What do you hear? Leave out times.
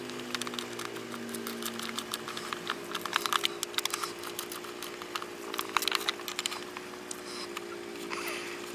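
Quick, irregular metal clicks and ticks of a socket and extension turned by hand, running the ignition-coil hold-down bolts down into the valve cover. A steady low hum sits behind them.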